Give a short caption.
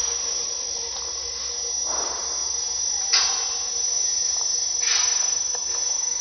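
Steady high-pitched drone of tropical forest insects.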